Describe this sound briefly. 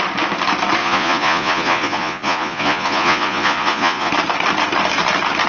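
Hungry Dino plastic marble game played at full speed: several players hammering the dinosaurs' levers at once, a dense continuous clatter of plastic heads snapping and marbles rattling across the board.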